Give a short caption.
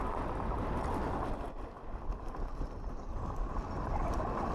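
Wind rushing over the microphone and tyre noise from an electric bike riding along a gravel path, steady throughout.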